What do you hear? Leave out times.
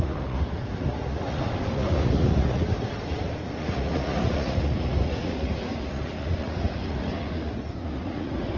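Jet noise from a Boeing 737 MAX 8 airliner's two CFM LEAP-1B turbofan engines as it passes low overhead on final approach with its landing gear down.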